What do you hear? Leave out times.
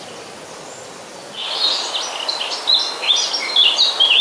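Woodland background with faint, high bird calls.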